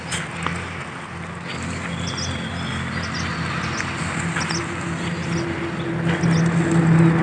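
A steady engine drone at a distance, growing louder near the end, with a few faint bird chirps over an outdoor background.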